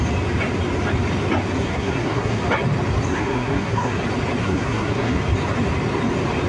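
Passenger train running on the rails, heard right beside the coupling between the first coach and the diesel locomotive. There is a steady rumble of wheels and running gear, with a few scattered clacks from the track.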